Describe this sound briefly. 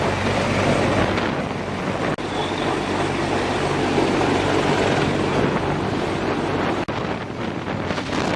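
CH-53 heavy-lift helicopter's rotor and turbines running steadily while it hovers and flies with a slung load, with wind buffeting the microphone.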